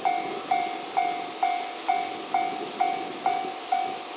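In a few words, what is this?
level crossing bell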